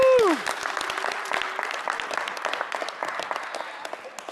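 Audience applause, dense at first and thinning out until it dies away near the end, with a high held cheering voice that drops off about half a second in.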